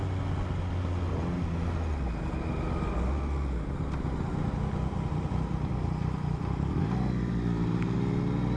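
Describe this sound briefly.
Yamaha MT-09's three-cylinder engine heard from the rider's seat, pulling along the road.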